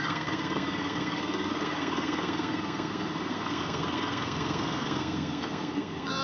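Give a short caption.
Steady truck engine running.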